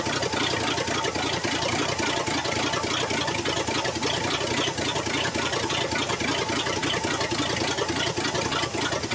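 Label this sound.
car engine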